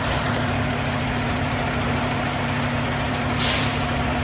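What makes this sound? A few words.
fire truck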